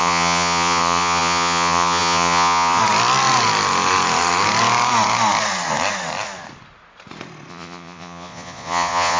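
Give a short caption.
Chainsaw cutting up a felled birch trunk, its engine revving and bogging as it works through the wood.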